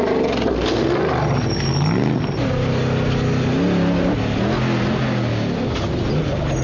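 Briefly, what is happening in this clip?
Off-road prerunner truck engine revving hard, its pitch climbing and dropping several times as the throttle is worked.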